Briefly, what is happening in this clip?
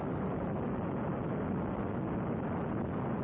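Nitromethane-fuelled funny car engines (supercharged V8s) running very loud with a rapid, rattling crackle, including during burnouts.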